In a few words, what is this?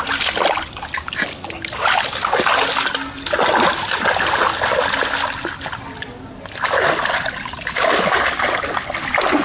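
water splashing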